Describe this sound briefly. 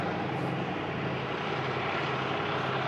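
Three CP 1900-class diesel locomotives hauling a loaded coal train, their engines working under load in a steady deep drone that grows louder as they approach.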